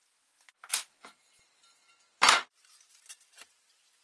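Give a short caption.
Scattered clicks and knocks of tools and steel being handled.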